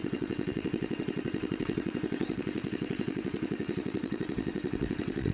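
A small engine running steadily, a low even putter of about a dozen beats a second.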